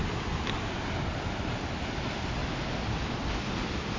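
Mountain waterfall rushing steadily, with wind buffeting the microphone.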